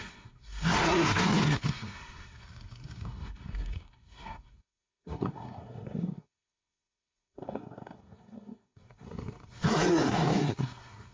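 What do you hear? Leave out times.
Leopard roaring.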